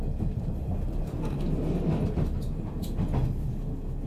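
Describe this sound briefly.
JR 183 series electric limited express train running at speed, heard from inside the passenger car: a steady low rumble of wheels on rails with scattered sharp clicks.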